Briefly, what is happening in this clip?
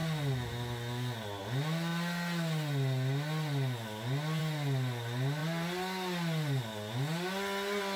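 Gas chainsaw throttled up from idle and cutting wood, its engine pitch dipping as it bogs in the cut.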